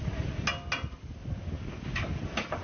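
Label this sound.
steam locomotive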